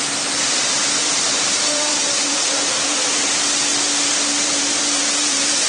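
Automatic candy wrapping machine running: a loud, steady mechanical hiss with a steady hum under it and no separate strokes standing out.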